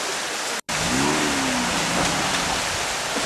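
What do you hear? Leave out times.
Steady rush of a fast, rocky mountain river, with men's voices talking over it at times.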